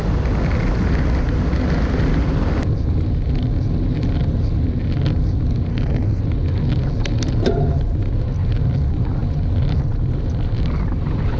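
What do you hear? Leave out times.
Wind buffeting the microphone of a camera riding on a moving road bike.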